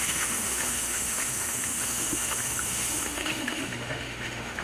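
Battered chicken thighs deep-frying in a pot of hot oil: a steady bubbling sizzle with fine crackling, softening a little about three seconds in.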